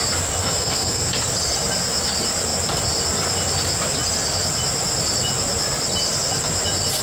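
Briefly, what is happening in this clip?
A steady high-pitched insect chorus, such as crickets, trills without a break. A few faint knocks or taps are heard.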